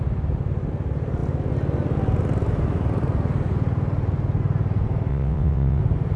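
Steady low rumble from riding a motorbike through city traffic: the bike's engine and road noise, with a fine rapid flutter in it, running evenly for several seconds.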